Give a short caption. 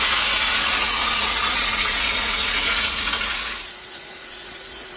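EZ-Pro texture sprayer gun hissing as it sprays drywall texture, driven from a compressed-gas tank.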